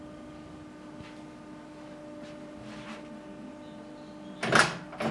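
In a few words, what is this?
intercom handset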